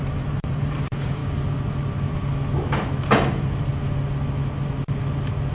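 A steady low hum of room tone in a large room, with two brief rustling swishes close together about two and a half seconds in.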